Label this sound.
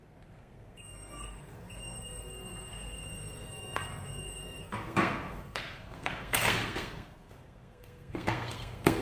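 multimeter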